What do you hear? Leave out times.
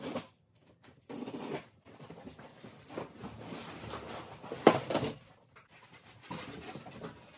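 Large cardboard shipping box being handled: irregular scraping and rustling of cardboard as it is tipped, slid and opened.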